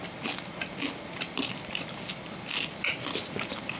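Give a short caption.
Matzah crunching: a few faint, irregular crunches as a piece of matzah topped with horseradish is broken and bitten.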